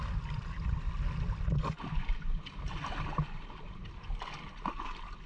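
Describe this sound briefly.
Wooden paddles stroking and splashing in the sea beside a small outrigger canoe, with water trickling and gurgling around the hull and a few sharper strokes standing out. A low rumble of wind on the microphone runs underneath.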